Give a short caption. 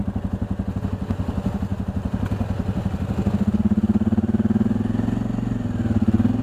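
Suzuki KingQuad ATV's single-cylinder engine running under load, its revs rising and falling again and again as it pulls through deep mud ruts.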